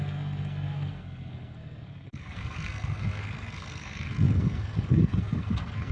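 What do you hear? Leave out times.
John Deere 5045D tractor's diesel engine running steadily while pulling a trolley loaded with sand through loose sand.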